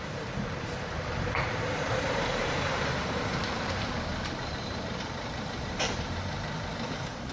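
A road vehicle passing: a broad rushing noise that swells and then eases off over several seconds, with a sharp click about one and a half seconds in and another about six seconds in.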